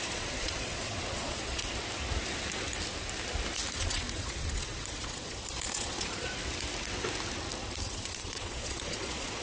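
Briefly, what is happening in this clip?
Tomahawk steak sizzling over a very hot fire.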